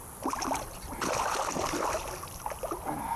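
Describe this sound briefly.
A hooked bowfin thrashing at the water's surface beside a kayak, splashing in two bouts.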